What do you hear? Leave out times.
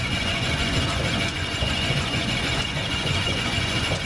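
Old lathe running steadily, turning a hit-and-miss engine piston, with a constant machine hum and a steady high whine.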